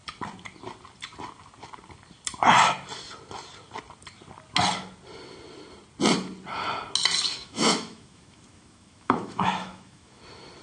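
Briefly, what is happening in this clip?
A person eating with a metal spoon: the spoon scrapes and clinks on a banana leaf and a small steel plate, with chewing of juicy citrus pulp close to the microphone.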